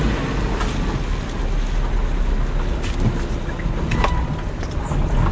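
Suzuki Escudo heard from inside the cabin while being driven slowly: a steady low engine and road rumble, with a few light clicks in the middle.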